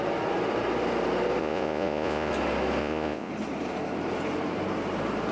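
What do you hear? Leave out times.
Steady engine and road noise heard from inside a moving tour vehicle.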